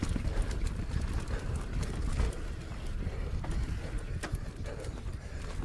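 Mountain bike being ridden over rough ground: frequent sharp clicks and knocks from the tyres and the rattling bike, over a steady low rumble of wind on the camera microphone.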